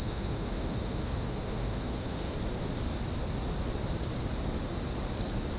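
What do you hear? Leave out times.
Steady night chorus of crickets, a continuous high-pitched trill with no breaks.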